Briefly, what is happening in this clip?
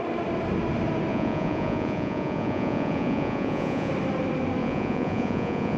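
Moscow Metro trains at an underground station: a steady loud rumble and hum throughout.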